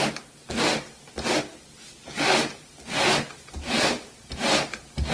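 Rubber-bristle broom pulled in short, repeated strokes across a microfiber doormat: about eight brief rasping scrapes, one every half-second to second, as the rubber bristles drag dirt out of the mat's pile.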